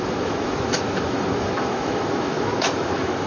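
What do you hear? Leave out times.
Plastic body and buttons of a Panasonic NI-U550 steam iron clicking and knocking as it is handled. Single sharp clicks come first.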